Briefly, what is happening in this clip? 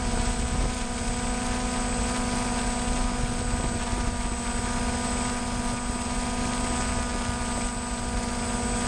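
DJI Phantom quadcopter's four brushless electric motors and propellers in flight, picked up by the GoPro mounted on the drone: a steady buzzing whine of several pitches over a low rush of prop wash.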